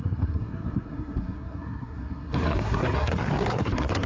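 Cars at highway speed heard from a moving car: a steady low engine and road rumble. About two and a half seconds in it turns into a much louder, rough rush with crackle, as in a hard pull, then cuts off just before the end.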